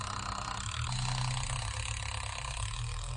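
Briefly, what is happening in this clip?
DeWalt cordless drill driving a long screw through pallet boards, running steadily under load.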